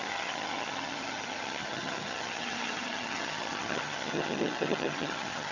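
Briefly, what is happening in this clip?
Backhoe loader's diesel engine running with a steady hum, broken by scattered knocks and clunks.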